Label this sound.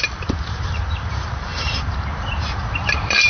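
ground screw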